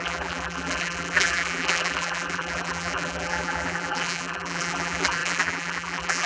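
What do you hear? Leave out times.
Ice hockey play in a rink: a steady rush of skates on the ice and a murmuring crowd, with about seven sharp clacks of sticks and puck scattered through it.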